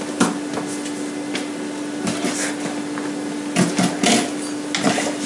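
A few light knocks and taps on a desktop as a cat's paw swats at a hand by the mouse, the loudest two close together about four seconds in, over a steady low hum.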